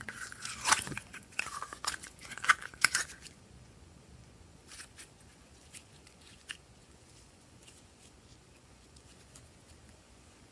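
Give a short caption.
Glossy slime being handled, with short crackly, squelching bursts.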